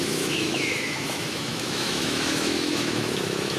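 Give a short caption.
Outdoor ambience.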